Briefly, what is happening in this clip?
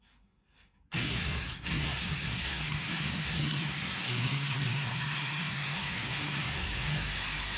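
Electric jigsaw sawing a skirting board.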